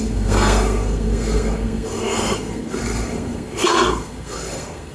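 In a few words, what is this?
breathing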